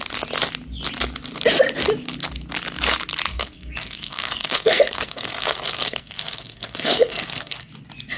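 Plastic mailer packaging being crinkled and torn open by hand, in a run of irregular crackles and rustles.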